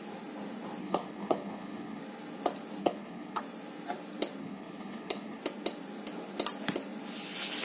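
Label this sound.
clicks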